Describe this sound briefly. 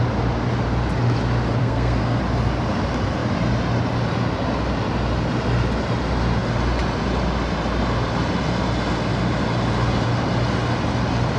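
Steady drone of an airplane passing overhead.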